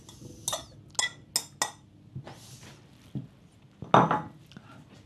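A metal fork clinking and scraping against a ceramic bowl as cubes of corned beef are pushed out of it into a glass mixing bowl: several short sharp clinks about a second in, a soft swish, then a louder single knock near the end.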